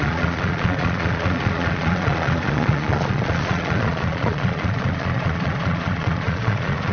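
A truck engine idling steadily, a low, even chugging.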